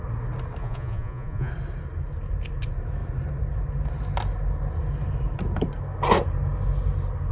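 Scattered small clicks and clinks of costume jewellery pieces being handled and sorted, with a slightly louder knock about six seconds in, over a low steady hum.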